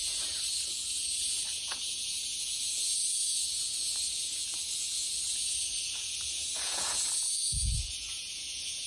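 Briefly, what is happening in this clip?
Steady high-pitched insect chorus droning in woodland, with occasional soft footsteps in dry leaves.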